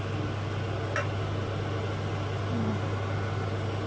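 Egg and grated potato frying in a nonstick pan over a steady low hum and an even hiss, with one sharp tap of a wooden spatula against the pan about a second in.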